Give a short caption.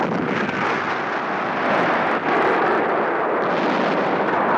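Scattered soft clicks and faint whimpers.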